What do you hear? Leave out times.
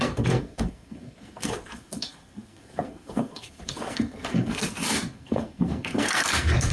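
Irregular knocks, clatters and rustling as capuchin monkeys handle a toy tool bench and its pieces.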